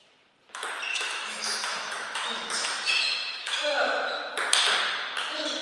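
Table tennis ball struck back and forth in a fast rally, sharp ringing clicks off the bats and table several times a second, starting about half a second in.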